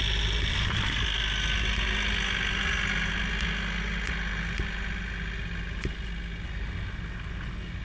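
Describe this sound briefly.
Kioti CK3510 compact tractor's three-cylinder diesel engine running steadily as it pushes snow. It fades as the tractor moves off and grows louder again as it comes back.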